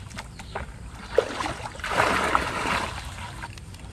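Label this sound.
water splash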